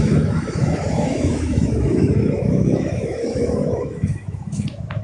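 Road traffic noise heard from a motorcycle at a city intersection: motorcycle and car engines running around the rider, loud and uneven, easing off in the last second or so.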